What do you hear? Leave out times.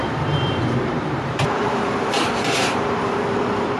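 A microwave oven door being handled.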